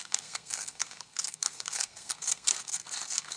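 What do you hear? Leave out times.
Thin plastic LEGO polybag crinkling as it is handled and opened by hand, with many sharp clicks and several louder spells of crinkling.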